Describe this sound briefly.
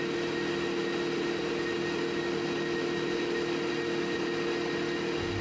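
A homemade thermoelectric (Peltier) fridge's cooling unit running: a steady hum with two held low tones over a hiss.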